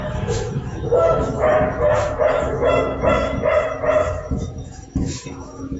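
A dog barking repeatedly in short yaps, about two or three a second, stopping a little after three and a half seconds in. After that come faint scratches of a marker pen on paper.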